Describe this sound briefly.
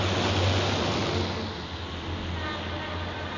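Tatra trucks driving past in a parade with their engines running. Horns sound several times.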